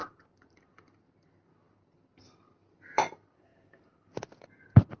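Steel tumbler and drinking glasses clinking and knocking against a stone counter as a thick drink is poured out: a few separate sharp clinks, the loudest a deeper knock near the end.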